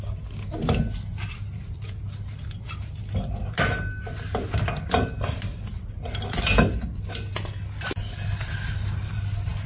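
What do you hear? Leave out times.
Metal clinks and clanks of drum-brake shoes, return springs and hold-down fittings being worked off a rear brake backing plate.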